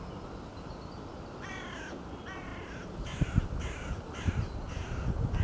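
A crow cawing in a run of about seven short, harsh caws, starting about one and a half seconds in, over a low rumble of wind.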